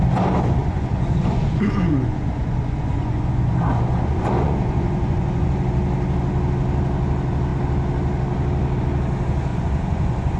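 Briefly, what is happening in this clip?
Heavy diesel engine idling steadily.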